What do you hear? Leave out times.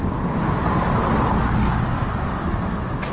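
Street traffic.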